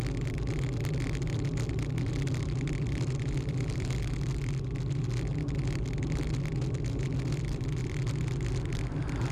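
Steady low wind and road rumble on a bicycle-mounted camera while riding, with a van passing close by about nine seconds in.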